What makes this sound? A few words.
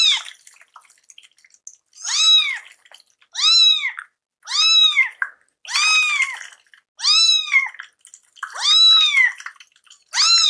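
kitten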